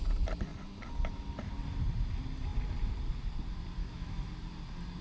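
Wind rumbling on the action camera's microphone, with waves washing up the sand at the water's edge.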